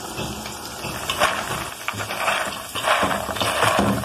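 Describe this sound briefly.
Dry penne frying in oil, stirred with a silicone spatula in a metal pot: the pasta pieces rattle and scrape against the pot in repeated bursts.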